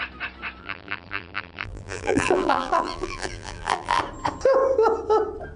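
A man laughing hard in rapid, even bursts, about five a second. About one and a half seconds in this gives way to another man's laughter, which is more broken and uneven in pitch.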